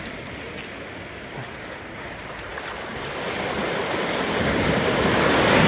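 Sea waves on a beach: a low steady wash, then a wave building from about halfway and breaking loudly near the end.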